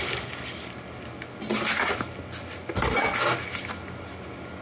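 Cardboard and packaging rustling and scraping as the box contents are handled, in two short bursts about two and three seconds in.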